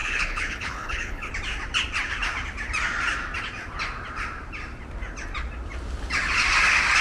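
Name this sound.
crows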